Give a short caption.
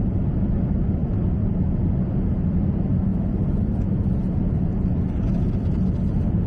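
Steady jet airliner cabin noise at cruise, heard from a seat over the wing: the constant rush of airflow and the engines, with a steady low drone.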